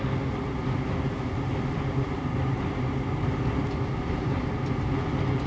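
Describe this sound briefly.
Burning oil-well gusher: a loud, steady, dense rushing noise with a low hum underneath.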